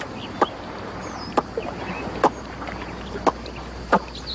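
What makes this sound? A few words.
mouth call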